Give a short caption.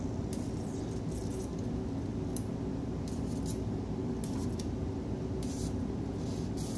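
Small classroom Tesla coil running with a toroid fitted, its arc to a hand-held light bulb giving short, irregular bursts of high hiss and crackle over a steady low hum.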